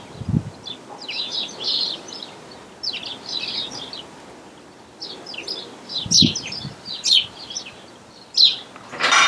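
Small birds chirping repeatedly in short high-pitched phrases, with two dull thuds. Near the end a quick run of sharp knocks.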